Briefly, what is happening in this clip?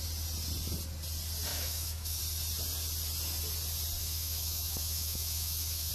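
Air-fed paint spray gun spraying paint onto a rice combine harvester's panel: a steady high hiss, with a constant low hum underneath.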